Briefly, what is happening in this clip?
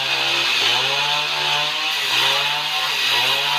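Sawmill band saw running and cutting a sengon log as it is fed through by hand, with a steady high hiss from the blade in the wood.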